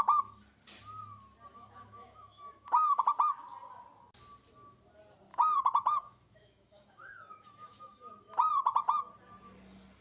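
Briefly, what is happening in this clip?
Zebra dove (perkutut) cooing.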